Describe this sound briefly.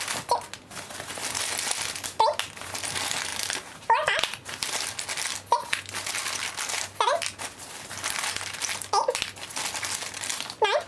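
Hands rummaging in a cloth bag of lipsticks.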